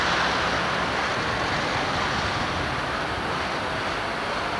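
Steady rushing noise of city street traffic, with no distinct events standing out.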